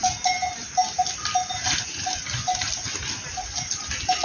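Bells on a walking flock of sheep and goats clinking faintly and irregularly, the same short ringing note over and over, with scattered light clicks.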